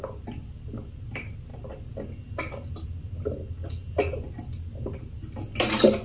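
Handling noise from small objects: faint scattered clicks and taps, then, about six seconds in, louder clattering and rummaging close to the microphone.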